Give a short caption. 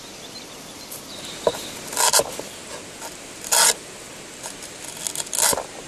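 Broad-bladed knife slicing shallots on a wooden stump chopping board: sharp, irregular cuts and knocks of the blade on the wood, in short clusters with pauses between.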